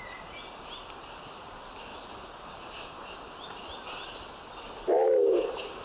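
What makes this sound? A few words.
pigeon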